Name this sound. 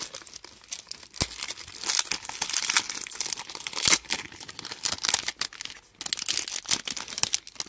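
card pack wrapper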